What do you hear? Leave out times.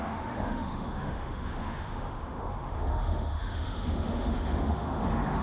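A car driving along the road, a steady noise that grows slowly louder.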